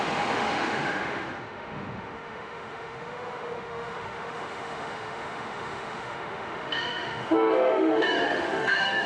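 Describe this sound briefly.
NJ Transit Arrow III electric multiple-unit train running past at speed, a steady rush of wheels on the rails.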